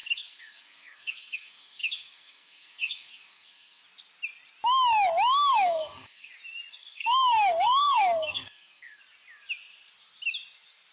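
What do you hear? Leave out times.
Great argus pheasant calling.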